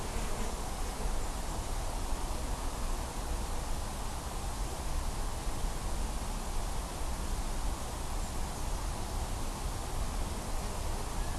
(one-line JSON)
{"title": "Port Meadow, Oxford, UK - Quiet birds and flies and loud trais and planes on Port Meadow", "date": "2015-07-23 19:00:00", "description": "This is the sound in a quiet corner of Port Meadow; one of the many places in Oxford which is extremely rural and where county life meets city life. Horses and cattle graze on the meadow; folk enjoy swimming and boating on the Thames; many people enjoy walking on the green; and large trains pass on the rail line directly next to it. In this recording I was trying to capture something of the ambience of this place; a very simple recording made with EDIROL R-09 in the grass underneath a tree.", "latitude": "51.77", "longitude": "-1.28", "altitude": "59", "timezone": "Europe/London"}